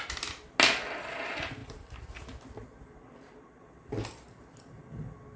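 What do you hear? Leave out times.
Small cosmetic containers clattering on a table as they are picked up and moved about: a click.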